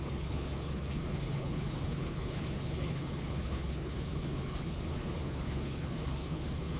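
Helicopter in flight: a loud, unbroken drone of rotor and engine, with a thin steady high whine over it.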